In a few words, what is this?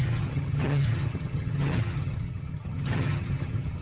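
motorcycle engine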